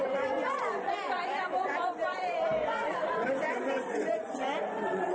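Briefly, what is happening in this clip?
Several women's voices talking over one another close up, an overlapping chatter with no single clear speaker.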